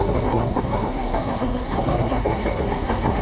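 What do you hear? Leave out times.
Nilgiri Mountain Railway train running along its metre-gauge track: a steady rumble with the wheels clacking over the rail joints.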